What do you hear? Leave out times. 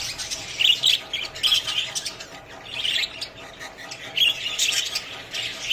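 Budgerigars chirping and chattering in a string of short, high calls.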